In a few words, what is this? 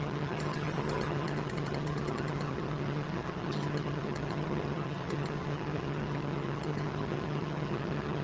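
computer mouse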